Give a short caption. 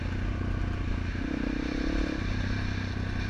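Yamaha XT250's single-cylinder four-stroke engine running under way, its note shifting up and down as the rider works the throttle, with scattered knocks and rattles from the bike going over the rough dirt trail.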